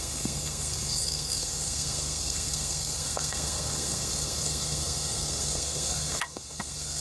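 Insects chirping in a field at dusk, short high chirps repeating about three times a second over a steady low hum. A sharp click about a second before the end is the loudest sound, with the background dipping for a moment after it.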